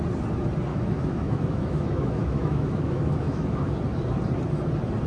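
Steady jet engine and airflow noise inside the passenger cabin of a Boeing 787-9 Dreamliner: an even, deep rumble with no change in level.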